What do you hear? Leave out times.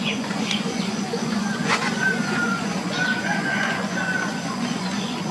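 Outdoor ambience: a steady high insect drone.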